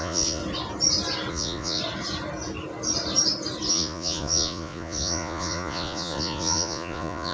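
Small birds chirping faintly in the background: many short, high chirps in quick succession, over a faint steady hum.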